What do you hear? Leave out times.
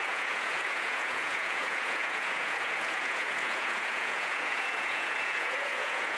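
Concert audience applauding steadily, a dense continuous clapping with a few voices calling out over it.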